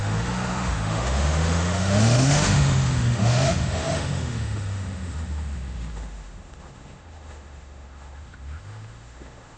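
Small 800cc engine of a mini Jeep-style buggy revving as it accelerates away, its pitch climbing, dipping and climbing again, with a brief rush of noise at the loudest point about two and a half seconds in. The engine then fades steadily as the buggy drives off into the distance.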